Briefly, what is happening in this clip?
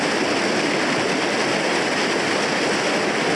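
Water rushing over a low granite waterfall cascade, a steady, even rushing noise.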